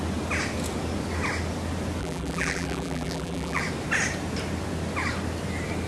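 A flock of birds in flight calling: about six short calls spread over the few seconds, each dropping in pitch, over a faint steady low hum.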